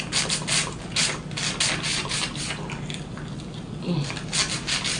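Wet sucking and slurping at a curry turkey wing bone: a quick, irregular run of juicy smacking mouth noises.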